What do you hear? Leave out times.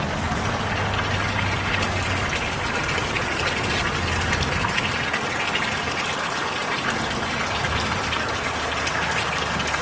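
Water from a garden hose pouring steadily into a partly filled swimming pool, the stream splashing onto the water's surface.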